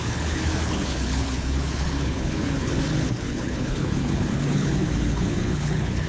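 Steady road-traffic noise with a low engine rumble from motor vehicles.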